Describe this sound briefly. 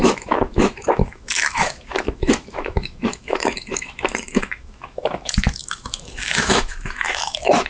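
Close-miked eating sounds of biting into and chewing a sweet red bean cream tart, with the pastry shell crunching in quick, irregular bursts between bites.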